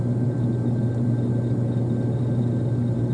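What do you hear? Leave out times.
A steady low hum runs throughout.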